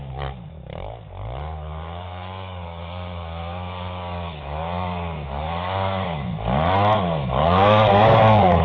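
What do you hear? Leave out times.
Yamaha dirt bike engine revving up and backing off over and over, its pitch rising and falling as the rear wheel spins in snow.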